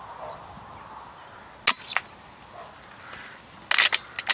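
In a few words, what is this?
air rifle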